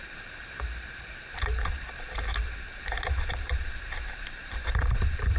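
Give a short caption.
Flowing stream water heard close to the surface as a steady rushing.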